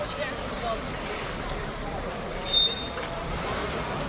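Night-time city street ambience: a steady low rumble with faint voices in the background, and one short high beep a little past the middle.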